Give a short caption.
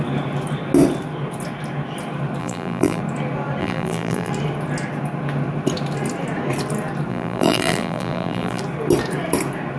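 Metal fork clinking and scraping against a ceramic plate while mixing a soft zucchini and cheese dip.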